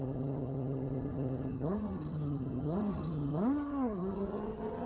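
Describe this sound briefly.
Honda CBR sport bike engine revving in quick, sharp throttle blips.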